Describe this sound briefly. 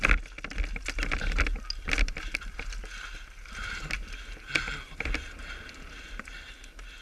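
Mountain bike descending a rough gravel trail: wind rumbling on the camera's microphone, tyres rolling over loose stones, and the bike rattling and knocking over bumps.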